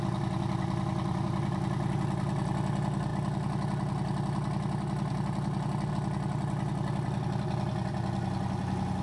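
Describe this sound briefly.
Twin-turbo LS V8 of a 1965 Chevy C10 idling steadily with side exhaust, just after being started.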